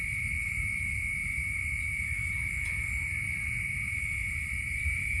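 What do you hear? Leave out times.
A steady chorus of night insects: one continuous high trill that never breaks, with a low rumble underneath. A few faint clicks sound.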